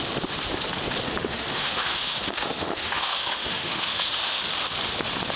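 Wind buffeting the microphone of a camera carried by a moving skier, over the steady hiss and scrape of skis on packed, groomed snow. The scraping comes and goes in short irregular rasps.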